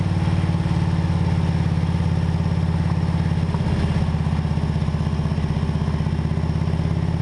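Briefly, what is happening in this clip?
Harley-Davidson Road King's V-twin engine running steadily under way, its pitch and loudness holding even.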